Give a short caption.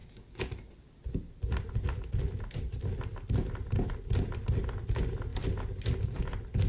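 Small plastic clicks and snaps as greased Lego and 3D-printed parts are handled and fitted onto an axle.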